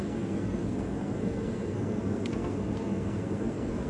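A steady low mechanical drone, with a few faint clicks of pliers on metal as they work at a small engine's carburetor fuel line.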